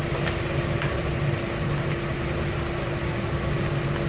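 A steady low mechanical hum, with a few light clicks of a utensil against a plastic tub as potato salad is stirred.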